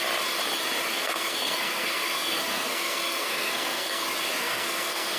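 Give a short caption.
Electric hand mixer running steadily at one speed, its beaters whisking eggs and sugar into a froth in a bowl, with a constant motor hum and a few light clicks of the beaters early on.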